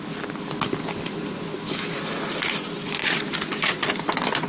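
Scattered light clicks and rustles of hands handling small plastic LEGO pieces and the paper instruction booklet, growing more frequent in the second half.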